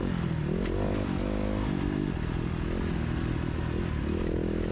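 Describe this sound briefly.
Yamaha YZ250F four-stroke single-cylinder motocross engine heard from on board while being ridden, its revs rising and falling through the gears.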